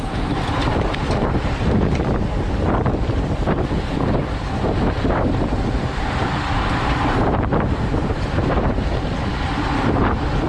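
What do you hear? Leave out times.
Loud, steady wind noise buffeting the microphone of a camera on a road bike riding at about 30 km/h.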